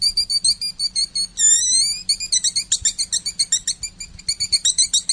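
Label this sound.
predator call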